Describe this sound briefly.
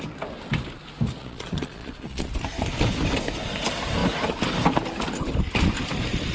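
Mountain bike riding fast down a rocky dirt trail: tyres rumbling over dirt and stones, with frequent sharp knocks and rattles from the bike over the rocks, under a constant rumble of wind on the microphone.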